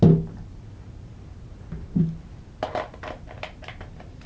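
Clicks and knocks from a 35mm SLR camera being handled: a sharp knock about a quarter second in, a softer one around two seconds, a quick run of small clicks around three seconds, and a sharp click near the end.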